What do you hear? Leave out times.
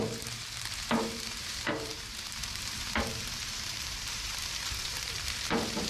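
Rice and vegetables sizzling on a Blackstone flat-top griddle while a metal bench scraper scrapes and clacks across the steel cooktop, spreading the rice out.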